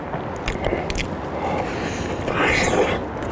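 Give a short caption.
Close-miked chewing of a soft boiled potato, with many short wet mouth clicks and lip smacks.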